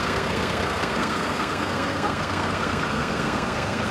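A large vehicle's engine running steadily with a low hum.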